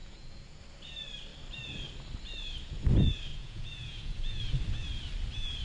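A bird calling a run of about eight short, slightly falling notes, evenly spaced, over a low rumble of wind or handling on the microphone. About three seconds in, a thump of the camera being moved.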